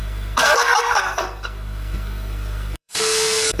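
A man laughing for about a second over a steady low electrical hum. Near the end the sound drops out for an instant, then a short burst of even hiss with a steady tone follows.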